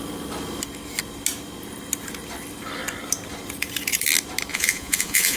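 Small metal clicks and taps from hands working screw terminals on a plastic computer mouse shell and handling the shell. The clicks come scattered, with a quick cluster about three and a half to five seconds in.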